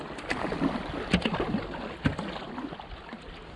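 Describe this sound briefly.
Kayak paddle strokes: the blades dip and splash in the water, with drips and small clicks in an irregular pattern.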